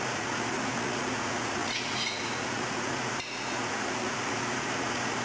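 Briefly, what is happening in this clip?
Steady rushing background noise with a low hum, and a few light clinks of a metal spoon against a stainless steel bowl.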